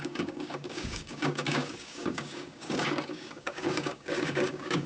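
Thin plastic cockpit tub crackling, clicking and scraping against the edges of the fiberglass fuselage's cockpit opening as it is pressed down into place by hand: a run of irregular sharp clicks, several a second.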